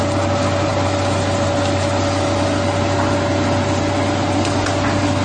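A kitchen appliance's steady hum, with a faint high tone held throughout. Two faint clicks come near the end.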